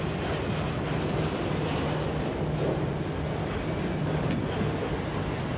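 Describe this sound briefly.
A long freight train of enclosed autorack cars rolling steadily past on the near track: a loud, even noise of steel wheels on rail, with a few faint clicks here and there.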